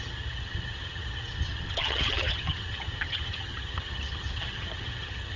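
Water splashing and sloshing as a released carp kicks away from a man's hands in the shallows, a cluster of splashes about one and a half seconds in, then a few small splashes. Under it a steady low rumble and a steady high whine; the sound cuts off suddenly near the end.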